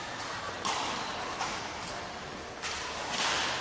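Badminton rackets hitting a shuttlecock in a doubles rally: about four sharp hits, roughly a second apart.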